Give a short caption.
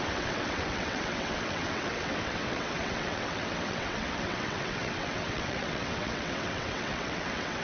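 Steady, even rushing of water at a constant level.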